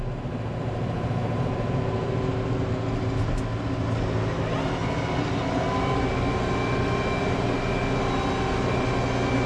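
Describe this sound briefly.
Case IH 75C tractor's diesel engine running steadily under load, heard from the cab as the loader grapple pushes into a brush pile.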